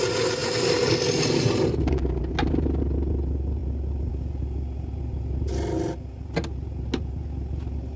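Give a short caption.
A gouge cutting into a spinning bowl of green, spalted ash on a wood lathe, a loud scraping hiss of the tool peeling off shavings.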